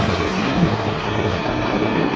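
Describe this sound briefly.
Jet engine rumble of a four-engined Boeing 747 freighter just after it passes low overhead on landing approach, a steady broad roar whose high hiss slowly fades as the plane moves away.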